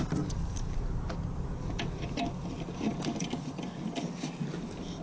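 Hand ratchet clicking in short, irregular runs, with metallic clinks of the socket and extension, as a bolt on the EGR valve is worked.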